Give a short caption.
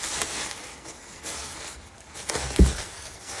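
White plastic wrapping crinkling and rustling as hands press and fold it around a cured epoxy resin piece.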